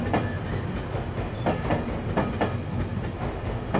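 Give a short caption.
JR Kyushu Series 817 electric train running past.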